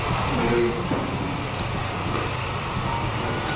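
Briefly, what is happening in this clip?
A steady low hum under the indistinct murmur of a seated crowd, slowly growing louder.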